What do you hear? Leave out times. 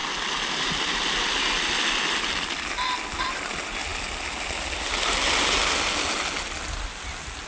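Spray from a Skrab oscillating garden sprinkler, drops hissing as they fall on the soil.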